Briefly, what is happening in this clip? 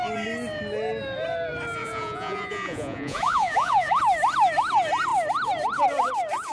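Police car siren: one long falling wail.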